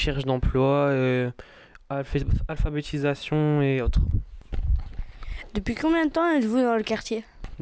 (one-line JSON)
{"title": "Rue dOran, Roubaix, France - Centre social ECHO", "date": "2019-05-07 11:39:00", "description": "Interview de Sofiane, un lycéen en stage", "latitude": "50.70", "longitude": "3.19", "altitude": "35", "timezone": "Europe/Paris"}